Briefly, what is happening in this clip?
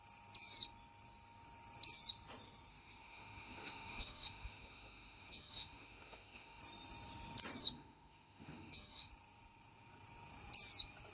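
Female Japanese white-eye call of the kind played to stimulate male white-eyes to sing.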